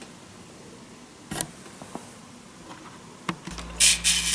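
Cast-iron No. 4 hand plane handled on the bench with a couple of light knocks, then two quick scratchy strokes of its side being rubbed on sandpaper near the end. A low steady hum comes in just before the strokes.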